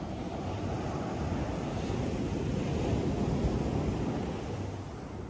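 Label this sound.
ocean waves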